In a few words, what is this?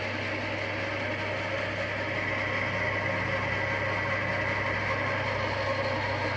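band saw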